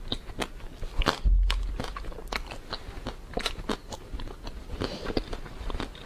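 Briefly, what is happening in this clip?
Crisp chocolate shell of a dessert ball crunching and crackling as it is bitten and broken apart, with close-up chewing, in many irregular sharp crunches.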